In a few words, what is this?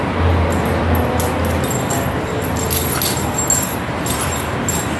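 dog collar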